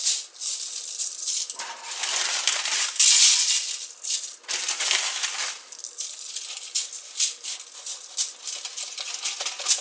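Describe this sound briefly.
A one-gallon plastic zip-top bag crinkling as a pork chop is shaken inside it in Shake 'n Bake crumb coating.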